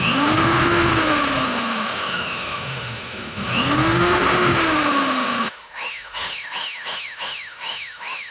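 Corded electric drill boring holes into a wooden block: two runs, the motor whine rising and then sagging in each. Near the end comes a quick regular series of short rising-and-falling chirps, about two or three a second.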